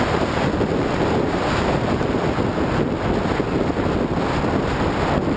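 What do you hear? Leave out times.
Steady, loud wind rush buffeting the microphone of a camera on a motorcycle riding at freeway speed, with the bike's road noise mixed into it.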